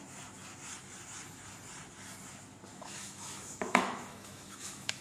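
A handheld felt eraser rubbed back and forth across a whiteboard in repeated wiping strokes, then a sharp knock about three and a half seconds in and two light clicks near the end.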